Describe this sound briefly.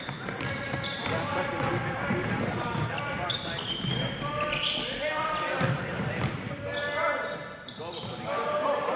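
Live basketball play: the ball bouncing on a hardwood floor, brief high squeaks of sneakers, and players' and spectators' voices calling out throughout.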